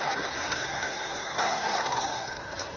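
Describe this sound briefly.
Radio-controlled model airplane's motor heard faintly.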